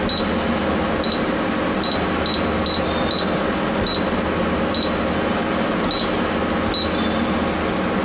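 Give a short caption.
Touchscreen control panel of a roll forming machine beeping briefly at each key press as numbers and settings are entered, about fifteen short high beeps at irregular intervals. A steady low hum runs underneath.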